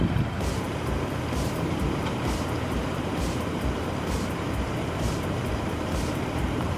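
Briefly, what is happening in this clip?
Toyota Fortuner SUV engine running at low speed as the vehicle crawls slowly over an off-road twist track: a steady rumble.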